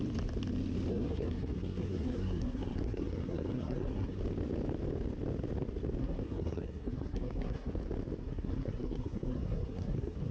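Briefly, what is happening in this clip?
Motorcycle engine running at a steady road speed under a dense rush of wind noise.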